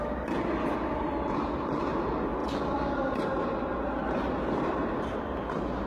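Tennis racket strings striking a ball during stroke practice: sharp pops at irregular intervals, about five in all, two in quick succession near the end, over a steady background din.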